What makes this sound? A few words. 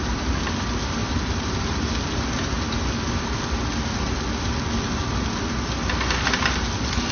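frying steak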